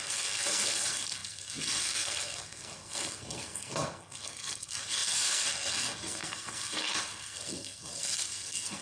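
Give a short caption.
Wet sponges squeezed and kneaded by hand in soapy water.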